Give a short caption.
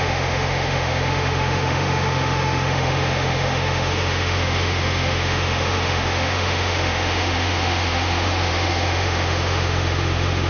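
Yamaha YZF-R6 inline-four engine idling steadily through its stock exhaust.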